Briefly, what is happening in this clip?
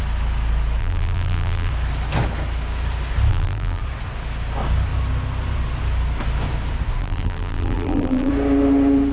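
Vehicle engine running while driving, a steady low rumble that rises and falls in level several times.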